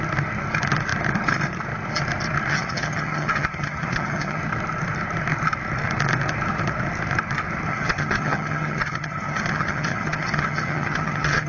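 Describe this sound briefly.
The small front-mounted clip-on engine of an ABG (Velo) VAP moped running steadily while the moped is ridden along.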